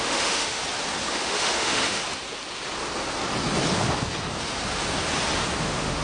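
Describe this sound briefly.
Sea water splashing and churning in repeated surges, with wind buffeting the microphone.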